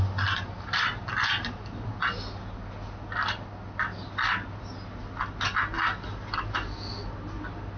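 Irregular small plastic clicks and light knocks from a 3D-printed toy clock being handled and its hands turned by hand.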